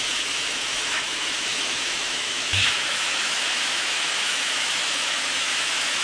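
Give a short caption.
Steam blowing off from the safety valves on the boiler top of a South African Class 26 steam locomotive: a loud, steady hiss while the valves are being set.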